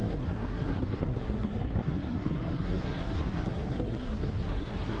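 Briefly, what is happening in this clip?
Heavy wind buffeting a camera microphone moving at downhill-skateboarding speed, over a steady low rumble of skateboard wheels rolling on asphalt.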